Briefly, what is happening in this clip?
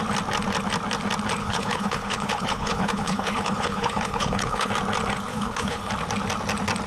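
Electric meat grinder running steadily as it grinds bars of soap and pushes them out through the cutting plate in strands, with a fast, even pulsing hum from its motor and gears.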